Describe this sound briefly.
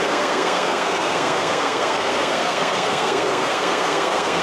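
Steady rush of water in koi farm holding tanks, from the tanks' fast water flow and heavy aeration.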